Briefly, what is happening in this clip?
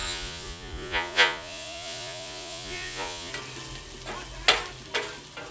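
Onions sizzling on a Blackstone flat-top steel griddle while a spatula scrapes and clacks against the cooking surface to mix in fajita seasoning. The clacks are sharp.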